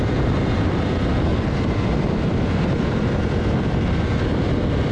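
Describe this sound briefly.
Honda CBR600RR's 599 cc inline-four with a Leo Vince slip-on exhaust running at high revs under full throttle, accelerating from about 200 toward 260 km/h. The engine is largely buried in heavy, steady wind rush over the microphone.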